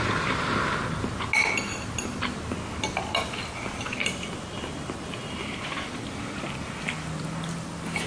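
Metal fork and spoon clinking and scraping against a plate: a few sharp clinks, the loudest about a second in, then quieter scattered taps.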